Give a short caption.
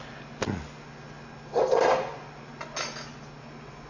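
A metal saucepan being handled on a gas range: a few knocks and a clatter of metal.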